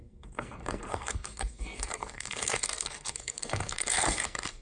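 Foil wrapper of a baseball card pack being torn open and crinkled in the hands: a dense run of sharp crackles starting about half a second in, loudest in the second half.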